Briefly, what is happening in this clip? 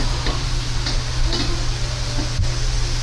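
Carbon-steel wok sitting on a gas stove burner: faint, irregular metallic ticks and small crackles over a low steady hum.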